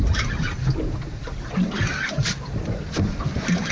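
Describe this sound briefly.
Fishing boat drifting on open sea: water slapping against the hull under a low rumble.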